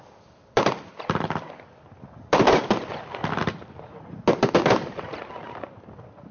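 Xplode No Fear firework battery (an F2 cake) firing its shots in volleys: four loud clusters of quick sharp bangs, roughly a second and a half to two seconds apart, each trailing off in smaller pops. The firing dies away near the end.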